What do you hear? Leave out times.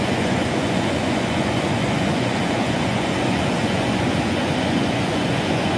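Loud, steady rush of a swollen, fast-flowing river.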